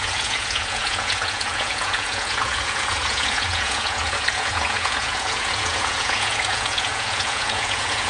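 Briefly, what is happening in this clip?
Slices of tofu deep-frying in a pan of hot oil: a steady crackling sizzle that grows louder as more slices go in.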